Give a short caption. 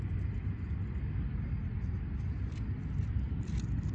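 Steady low background rumble with a few faint light clicks.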